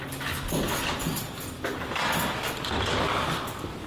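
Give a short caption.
An apartment door being unlocked and opened by hand: a run of irregular clicks, knocks and rattles from the key, lock and handle.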